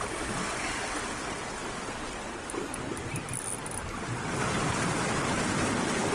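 Sea surf washing on the shore: a steady rushing that swells louder about four seconds in.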